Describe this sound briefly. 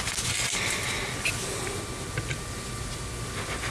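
A wooden stir stick scraping and knocking in a plastic mixing bucket as metallic pigment is stirred into epoxy resin, with small scattered clicks.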